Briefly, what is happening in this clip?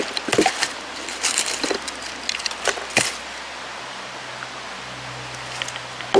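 Batoning: a wooden baton striking the spine of a knife driven into a short section of wood, splitting it into small pieces.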